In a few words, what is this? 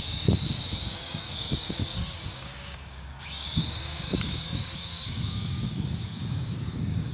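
drone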